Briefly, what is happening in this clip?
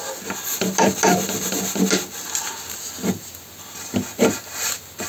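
Abrasive sponge applicator pad on a green handle rubbing along a walnut board's surface in separate strokes, spreading oil.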